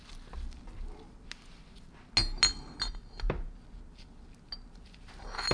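Steel parts of an Ingersoll-Rand twin-hammer impact mechanism clinking together as the greased hammers are seated in the hammer cage and the pins slid in. Light handling clicks, then a run of sharp ringing clinks about two seconds in and one more near the end.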